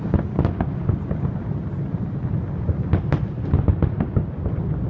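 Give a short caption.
Aerial fireworks shells bursting in rapid, near-continuous bangs over a steady low rumble.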